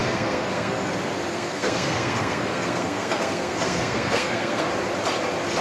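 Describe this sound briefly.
Anyang 1-ton hydraulic open-die forging hammer striking a hot steel workpiece in continuous blow mode: a rapid, evenly spaced run of heavy impacts over a steady machine drone.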